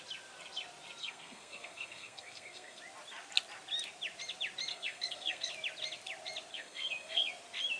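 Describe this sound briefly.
A songbird singing.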